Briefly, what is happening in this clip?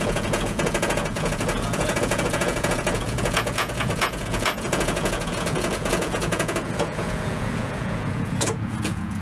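A loose drive shaft under an engineless Subaru Legacy wagon clattering and banging against the ground and underbody as the car rolls, heard from inside the stripped cabin as a rapid, jackhammer-like rattle.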